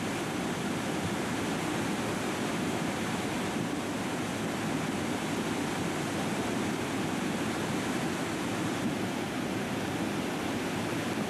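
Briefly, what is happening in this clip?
Debris flow surging down a channel in loose moraine: a steady, loud rush of muddy water carrying gravel and boulders.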